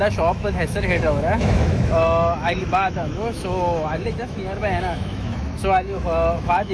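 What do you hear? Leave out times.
A man talking, over the low rumble of road traffic passing close by, including a truck and motorcycles.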